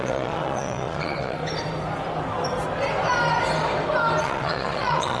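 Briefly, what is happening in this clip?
A basketball dribbled on a hardwood gym court, with players' and spectators' voices faint in the background of the hall.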